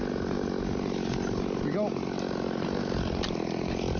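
Chainsaw idling steadily, a constant engine drone with no revving.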